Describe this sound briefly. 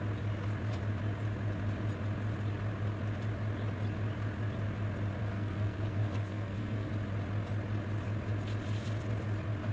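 A steady low hum with even overtones, unchanging throughout.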